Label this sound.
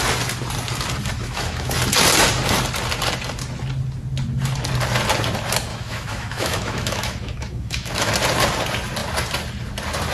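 plastic bag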